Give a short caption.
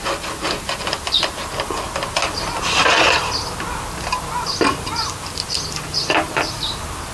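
A pen scratching on paper as it traces around a mess tin, guided by a metal washer riding against the tin's side, in a run of small scratches and clicks.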